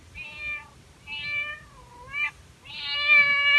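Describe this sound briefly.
Recorded cat meows played through a phone's speaker by an animal-sounds app: three short meows.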